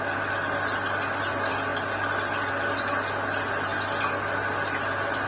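Air bubbles from aquarium sponge filters rising and breaking at the water surface: a steady gentle bubbling with many small scattered pops and drips, over a low steady hum.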